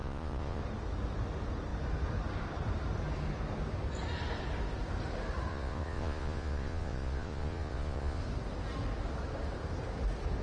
essen, rathaus galerie, moving stair case
driving upwards into the gallery with the moving staircase
Projekt: Klangpromenade Essen -
social ambiences and topographic field recordings